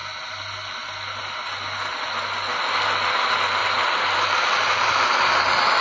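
Model freight train of tank wagons rolling along the track behind an electric locomotive, with a steady rattle of small wheels on the rails. It grows louder from about one and a half seconds in as the wagons come past close by.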